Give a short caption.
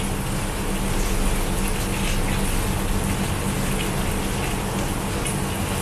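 Heavy rain falling steadily, a constant hiss with a few brief louder drops and splashes.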